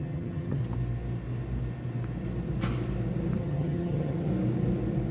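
A low steady hum that slowly grows louder, with a single sharp click about two and a half seconds in, as the Geely Coolray is switched on for a start attempt. The battery is too weak to start the engine.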